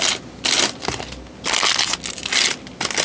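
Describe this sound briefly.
Foil trading-card pack wrappers being torn open and crinkled, with cards being handled and flicked through. The result is an unbroken run of quiet crinkles and snaps.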